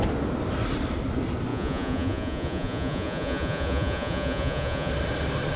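Chinese diesel parking heater running steadily in its start-up phase: a constant rushing rumble from its fan and burner with a faint steady hum over it, while it is still pushing diesel through the system.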